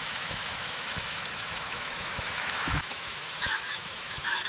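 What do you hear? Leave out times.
Ground pork and green onions sizzling steadily in a cast-iron skillet.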